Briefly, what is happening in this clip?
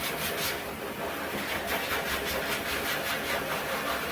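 Pet grooming dryer blowing air over a dog's wet coat: a loud, steady rush of air with a motor hum underneath.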